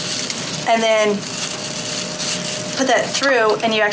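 Bottle brush scrubbing the inside of a skull: a steady scratchy hiss, with short bits of a woman's voice about a second in and near the end.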